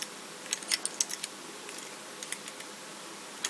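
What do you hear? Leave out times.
Small metal clicks and ticks at an uneven pace as a nut is tightened with a little flat spanner on a metal construction-set chassis, the tool and parts knocking lightly against the perforated metal strips.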